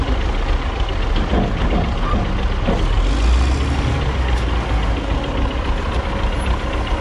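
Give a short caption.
Wheel loader's diesel engine running steadily, its note rising and falling as the loader lifts and dumps a bucket into a trailer.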